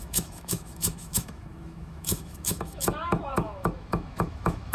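Cleaver mincing garlic on a round wooden chopping block: sharp knocks about three a second, a brief pause, then a faster, louder run of about four chops a second through the second half.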